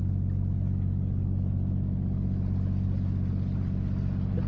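Boat engine running at a steady speed, an even low drone.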